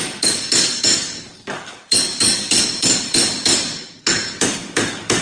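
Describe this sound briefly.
Claw hammer striking a long steel bar against a microwave oven transformer in a vise, driving its copper winding out of the steel core.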